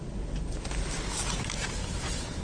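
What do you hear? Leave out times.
Car cabin noise while driving: the engine and tyres run with a steady low rumble.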